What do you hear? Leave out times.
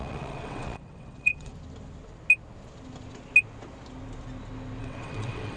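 Lorry cab noise heard from the dashboard.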